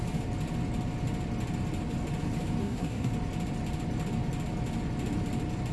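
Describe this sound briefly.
MAN 18.220 diesel bus heard from inside the passenger cabin while under way: a steady engine and road rumble with a constant drivetrain whine.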